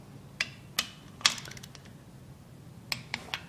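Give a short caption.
Ratchet wrench clicking and metal clinking as jam nuts on a differential girdle are tightened: scattered sharp clicks.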